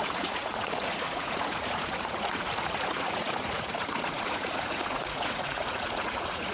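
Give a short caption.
Steady running water, a continuous even rush and trickle.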